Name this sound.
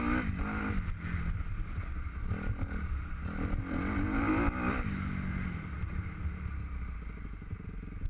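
engine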